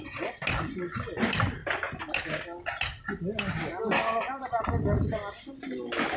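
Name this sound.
hammer on stone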